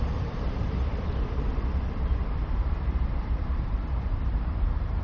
Av. do Brasil, Lisboa, Portugal - Aquilino Ribeiro Machado Garden
These recordings are intended to compare recreational spaces within the city.